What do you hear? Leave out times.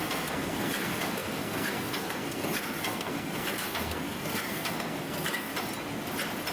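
Gearbox-driven paper cup forming machine running at production speed: a steady mechanical clatter with a regular, repeating click as the mould turret indexes.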